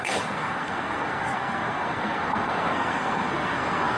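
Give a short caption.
Baseball bat striking tossed balls in batting practice.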